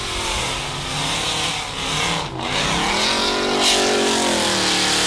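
Pickup truck engine revving hard as it plows into a deep snowdrift, its pitch climbing and dropping several times as the wheels spin and bite, with a brief dip about two seconds in before it pulls high again. Wind hisses on the microphone underneath.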